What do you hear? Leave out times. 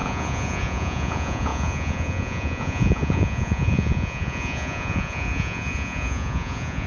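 Siemens-Duewag U2 light-rail train running past and away from the crossing.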